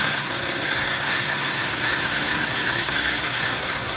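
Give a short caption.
ROYAL sewing machine stitching fast in freehand machine embroidery on cotton in a hoop. A steady low hum comes first.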